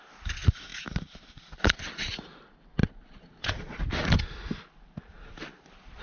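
A hiker's footsteps on rock and loose stones, irregular scraping and crunching steps with sharp knocks, the loudest stretch about three and a half to four and a half seconds in.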